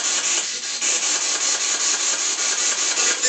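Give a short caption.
Spirit box radio static: a steady loud hiss with a fast flutter as the device sweeps through stations.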